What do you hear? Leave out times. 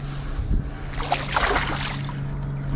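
Steady hum of the boat's motor.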